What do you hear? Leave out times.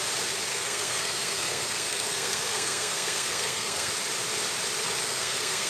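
Mountain stream rushing over boulders and small cascades: a steady, loud rush of white water.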